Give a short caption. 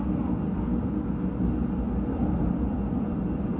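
Subway train running at speed, heard from inside the car: a steady, even running noise of wheels and motors with no breaks.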